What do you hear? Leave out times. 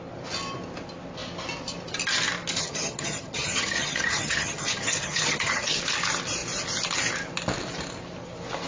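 Aerosol spray paint cans clinking as they are handled on the table.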